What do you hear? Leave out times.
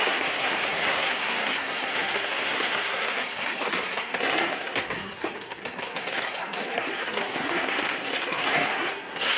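Water softener salt pouring out of its bag into a plastic brine tank.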